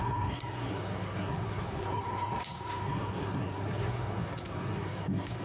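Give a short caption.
Metal kitchen scissors snipping dried red chilies lengthwise: a few scattered crisp snips, over a steady low hum.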